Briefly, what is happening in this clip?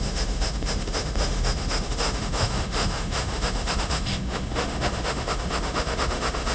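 Faber-Castell Polychromos colored pencil shading on sketchbook paper: many quick rubbing strokes, stopping briefly a few times as the pencil lifts.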